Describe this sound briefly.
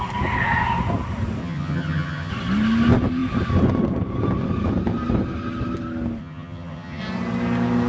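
Drift cars sliding on a track: engines held at high revs with tyre squeal.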